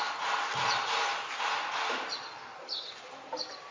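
Birds calling in the background: a hoarse, rushing sound for about the first two seconds, then three or four short high chirps.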